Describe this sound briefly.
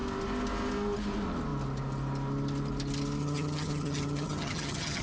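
Volvo 240 rally car's engine heard from inside the cabin.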